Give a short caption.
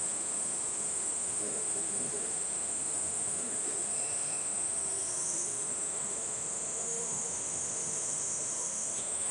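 Summer insect chorus, a steady high-pitched buzzing drone with no breaks.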